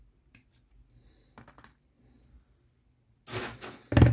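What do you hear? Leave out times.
Sprue cutters snipping plastic model-kit parts off the sprue.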